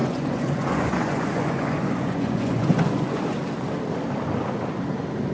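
Water sloshing and wind noise on a microphone held at the sea surface, with the low steady hum of an ECI Yachts carbon power catamaran's twin MAN V12 engines as it moves slowly past nearby.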